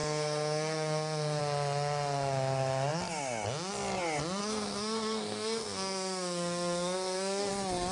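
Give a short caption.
New Zomax 6510 two-stroke chainsaw run in on a small log, its engine revving up and dropping back over and over. Its pitch holds high through each cut and sags to a low idle between cuts.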